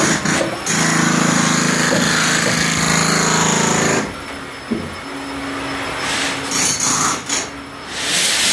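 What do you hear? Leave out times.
Corded electric demolition hammer running and chipping into the ground in long, steady stretches.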